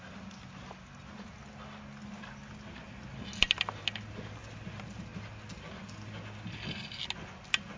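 Hoofbeats of a horse loping on soft arena dirt, over a steady low hum. About three and a half seconds in comes a cluster of sharp knocks, and near the end a single sharp click.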